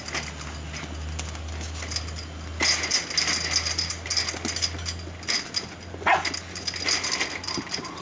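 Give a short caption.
Puppies playing and wrestling.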